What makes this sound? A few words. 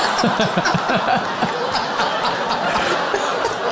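laughter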